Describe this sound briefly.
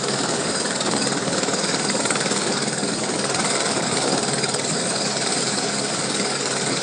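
Light turbine helicopter running on the ground with its main rotor turning: a steady high turbine whine over the engine and rotor noise.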